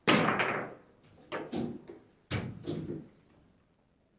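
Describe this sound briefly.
Foosball table knocking: the ball and the rod-mounted players striking the table, about fifteen to twenty sharp knocks at irregular intervals, each with a short ringing tail.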